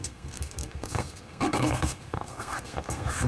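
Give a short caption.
A square of origami colour paper being folded and creased by hand on a tabletop: irregular soft rustles and scrapes of fingers pressing and smoothing the folds.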